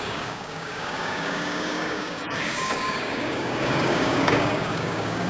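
Road traffic noise, steady, with a vehicle passing and growing louder about four seconds in.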